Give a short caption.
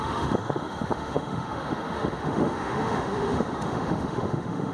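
GMC truck engine running, powering the National 600B boom crane's hydraulics as the boom is raised and extended.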